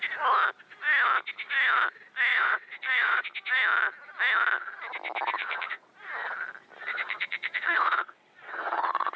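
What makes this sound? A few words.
frog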